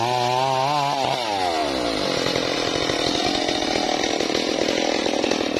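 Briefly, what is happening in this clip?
Stihl MS381 two-stroke chainsaw cutting into a hard tree trunk. Its engine pitch repeatedly rises and dips in two long spells.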